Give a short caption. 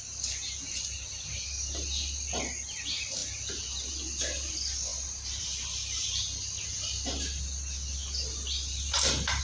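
Runs of quick, sharp clicks from a peacock's beak pecking against a small metal tin, in several clusters separated by stretches of faint background noise.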